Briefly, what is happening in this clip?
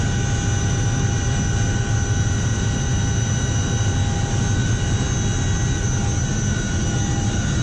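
CH-47 Chinook tandem-rotor helicopter running at the ground, heard from inside the cabin with the rear ramp open: a steady high whine of several tones over a broad low rumble.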